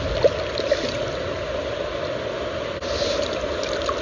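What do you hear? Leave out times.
River water flowing steadily.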